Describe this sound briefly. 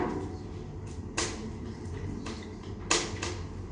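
Scattered sharp clicks and knocks at irregular intervals over a steady low room hum.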